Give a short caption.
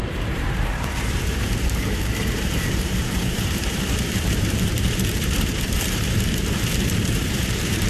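Steady road and engine noise of a moving car heard from inside the cabin, with heavy rain hitting the roof and windscreen.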